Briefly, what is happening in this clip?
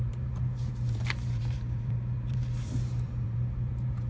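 Sticker sheets being handled: a few short paper rustles and small sharp clicks as stickers are peeled off the sheet, over a steady low hum.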